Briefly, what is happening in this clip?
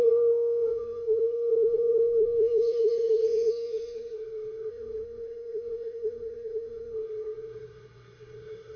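Frosted crystal singing bowl tuned to A, sung by circling a wooden wand around its rim: one steady, pure tone that swells and dips slightly with each pass of the wand.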